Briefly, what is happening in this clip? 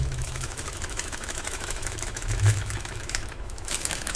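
Cornstarch being shaken from a crinkling packet onto marinated pork belly in a stainless steel bowl.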